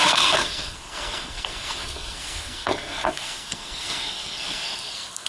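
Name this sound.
scraping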